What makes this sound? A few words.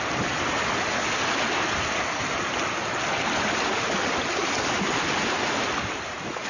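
lake waves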